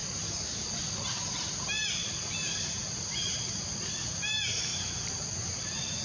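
Steady high-pitched insect drone, with a short repeated animal call over it, loudest about one and a half seconds in and again about four seconds in, and fainter calls in between.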